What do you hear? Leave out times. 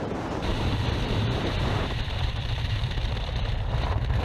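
Freefall wind rushing over the camera microphone, a loud, unbroken buffeting roar.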